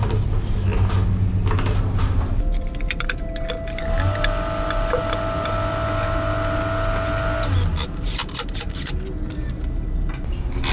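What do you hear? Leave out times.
Small metal clicks and rattles of valve-cover bolts being started by hand on an aluminium LS valve cover.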